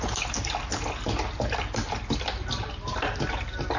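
Chicken broth pouring from a carton into a pot of beans and corn, with faint, irregular glugs and splashes.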